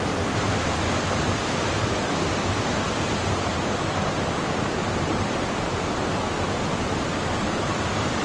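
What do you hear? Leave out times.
Steady, unbroken rushing of a waterfall and its stream cascading over large boulders.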